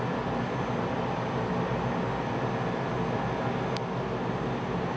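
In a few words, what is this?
machine hum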